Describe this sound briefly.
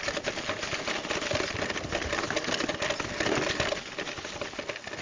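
Santa Cruz Bullit electric mountain bike ridden along a rough forest trail: tyres rumbling over dirt and roots, with the bike's chain and parts rattling and many sharp knocks from hits.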